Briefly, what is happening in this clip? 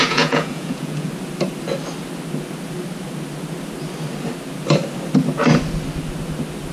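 Sharp metallic clicks and knocks from handling the vise clamp knobs and head of a DEFU 368A vertical key cutting machine, over a steady low background noise.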